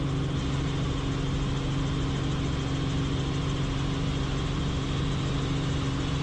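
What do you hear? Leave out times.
Helicopter in flight, its engine and rotors giving a loud, steady noise with a constant low hum.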